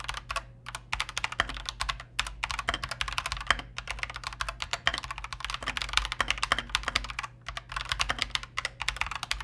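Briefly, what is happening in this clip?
Typing on an Akko 3098S 98% mechanical keyboard: a steady, fast run of keystrokes, with short pauses between bursts of typing.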